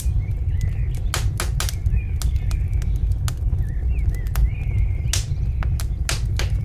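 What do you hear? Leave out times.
Scattered clicks and taps of food and kitchen things being handled over a steady low hum.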